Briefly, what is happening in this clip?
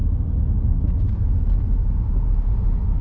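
Steady in-cabin car noise while driving on a wet road: a low engine and road rumble with tyre hiss from the wet tarmac.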